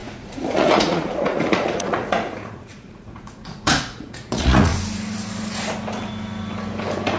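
Front door being unlocked and opened: a wheeled backpack and footsteps moving across the floor, a sharp click of the door lock about three and a half seconds in, then a thump as the door is pulled open, after which a steady low hum comes in.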